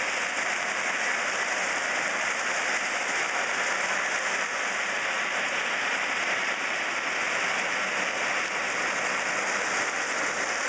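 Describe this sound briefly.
Crushed-rock ballast pouring from a railroad ballast hopper car and being pushed along by its plow blade: a steady, dense hiss of stones.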